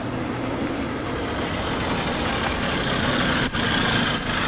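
Small two-stroke moped engine running steadily as the moped rides along a street, with road noise; a few faint clicks in the second half.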